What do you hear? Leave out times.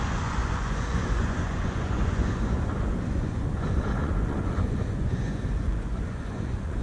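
Wind rushing over the microphone of a moving bicycle, a steady noise over a low rumble.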